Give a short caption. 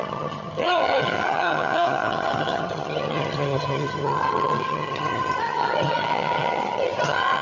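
Voices calling and shouting across a football pitch in a large indoor hall: players and touchline voices during open play, with no clear words.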